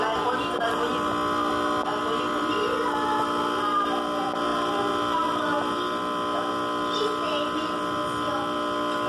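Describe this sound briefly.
Steady electrical mains hum made of many steady tones.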